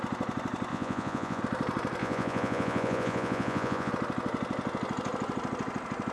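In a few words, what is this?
sawmill engine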